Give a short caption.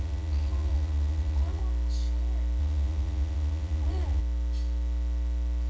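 Loud, steady electrical mains hum with evenly spaced overtones, the loudest thing throughout. A girl's voice comes through faintly a few times under it.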